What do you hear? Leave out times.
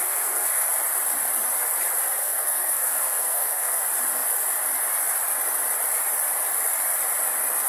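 Heavy rain falling steadily on grass and leafy vegetation, an even, unbroken hiss.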